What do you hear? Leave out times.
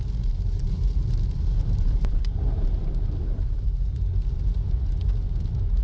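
Car cabin noise while driving on a wet road: a steady low rumble of engine and tyres.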